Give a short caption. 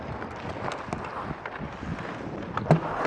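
Live ice hockey play: skates scraping and carving on the ice and sticks clacking on the puck.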